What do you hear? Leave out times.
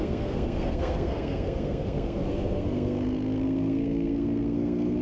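KTM 690 SMC R single-cylinder supermoto engine with a Wings aftermarket exhaust, ridden hard on track.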